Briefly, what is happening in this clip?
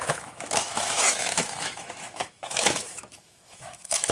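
Cardboard box and its inner cardboard packaging being pulled open and handled.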